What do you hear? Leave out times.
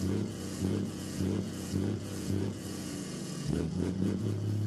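Volvo FH4 510 truck's 13-litre straight-six diesel revved loud through its short side-exit exhaust pipe.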